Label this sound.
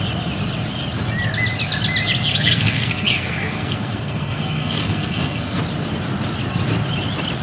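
bird song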